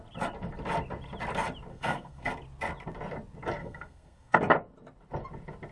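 Hand ratchet and socket clicking in short strokes as screws are backed out of a pickup tailgate's latch mechanism, a few clicks a second. A louder double knock of metal comes about four and a half seconds in.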